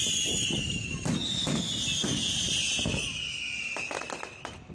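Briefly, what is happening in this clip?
Fireworks display.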